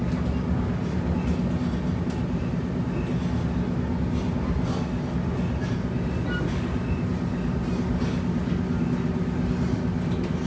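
Steady rumble of a moving passenger train heard from inside the carriage, with a few faint knocks.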